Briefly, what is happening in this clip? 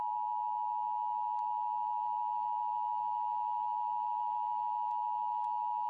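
NOAA Weather Radio warning alarm tone.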